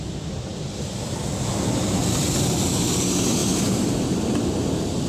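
High-pressure water jets from an automatic car wash's moving arm spraying over the windshield and body, heard from inside the car. The rushing swells to its loudest about halfway through as the spray passes over, then eases off.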